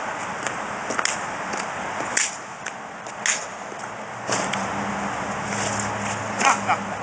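A few sharp slaps from a dancer's feet, hands and knee pads on a paved surface, the loudest near the end; a steady low hum comes in about halfway through.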